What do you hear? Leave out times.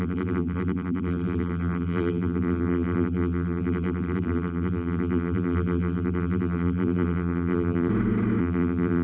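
Brushless motors and propellers of a 6S FPV quadcopter whining steadily as it cruises, heard up close from its onboard camera.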